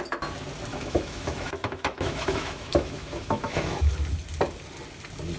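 Beaten eggs sizzling in a nonstick frying pan while a spatula stirs them, with irregular scrapes and knocks of the spatula against the pan.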